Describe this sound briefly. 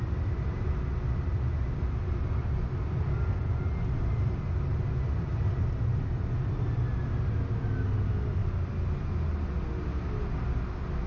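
Interior running noise of a Siemens S70 streetcar: low rumble and a steady electric hum, with motor whine gliding in pitch as it slows to a stop.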